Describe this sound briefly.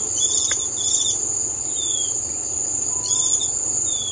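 A steady, high-pitched drone of forest insects.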